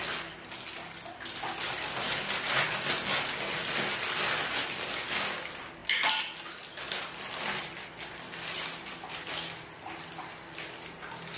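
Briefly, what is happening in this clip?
Clear plastic packaging bags crinkling and rustling as they are handled, with small plastic fittings clicking and knocking against the toilet seat cover.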